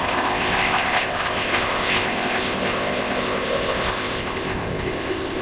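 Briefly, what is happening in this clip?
Mil Mi-8-type helicopter flying in and passing close overhead: a steady rotor thrum with engine whine that grows louder as it approaches.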